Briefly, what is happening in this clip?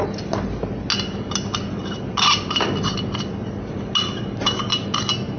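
Metal sections of zinc-alloy herb grinders clinking and clicking against each other and the tabletop as they are handled, fitted and screwed together: scattered sharp clicks, some with a short metallic ring.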